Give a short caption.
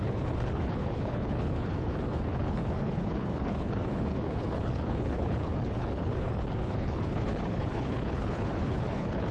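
Biplane's engine and propeller running steadily in flight, heard as a loud, even drone mixed with wind buffeting the tail-mounted camera's microphone in the slipstream.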